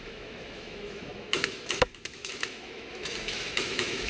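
Airsoft gunfire in a plywood-walled indoor arena: two quick, irregular runs of sharp taps and cracks, about one and a half seconds in and again about three and a half seconds in.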